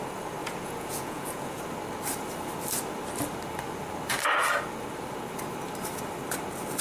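Kitchen knife cutting a crisp Granny Smith apple over a wooden chopping board: a few scattered light taps and clicks, and one short crunch about four seconds in, the loudest sound.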